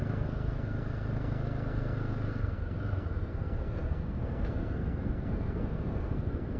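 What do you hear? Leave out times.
Motorcycle engine running steadily under way, with road and wind noise.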